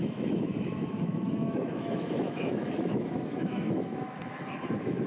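Colas Railfreight Class 70 diesel locomotive's GE PowerHaul V16 engine running with a steady drone as the locomotive runs light at low speed.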